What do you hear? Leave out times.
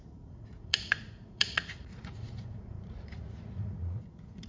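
Hands handling small plastic parts of a handheld spray fan (its USB charging cable, a clear plastic dropper bottle and the fan body) on a tabletop: scattered clicks, taps and short rustling scrapes.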